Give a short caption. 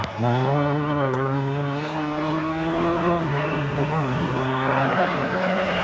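Renault Clio RS rally car driven hard through a stage: the engine revs climb and fall repeatedly through gear changes and braking.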